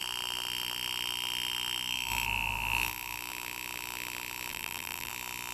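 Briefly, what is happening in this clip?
Steady buzzing of a power-assisted engraving handpiece driving a V graver into a silver overlaid copper rivet.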